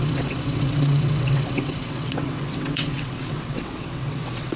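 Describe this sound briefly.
A person chewing a mouthful of BBQ boneless chicken wing close to the microphone.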